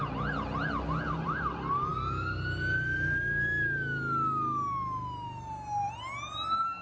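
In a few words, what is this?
siren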